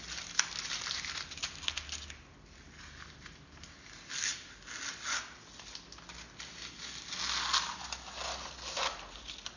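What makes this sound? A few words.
masking tape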